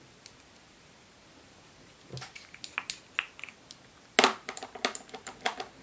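Small UV gel polish bottle shaken by hand, giving a run of light, irregular clicks and taps. The clicks start about two seconds in, and a louder click comes about four and a half seconds in.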